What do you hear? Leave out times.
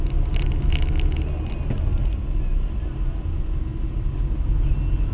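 Road noise inside a moving car's cabin: a steady low rumble of engine and tyres on a wet road.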